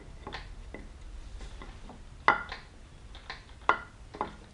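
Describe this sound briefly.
Irregular light metallic clicks and knocks as an oil pump housing is worked by hand onto the front of a 2JZ engine block and over the crankshaft nose.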